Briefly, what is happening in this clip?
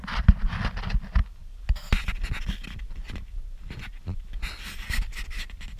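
A person breathing hard while walking, three long breaths, over a low rumble and knocks from footsteps and a handheld camera being jostled.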